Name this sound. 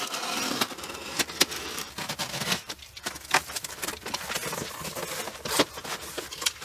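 packaging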